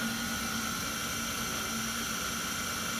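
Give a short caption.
Mazak Quick Turn Nexus 350-IIMY CNC lathe machining a large metal shaft: steady spindle and cutting noise with coolant spray and a constant hum.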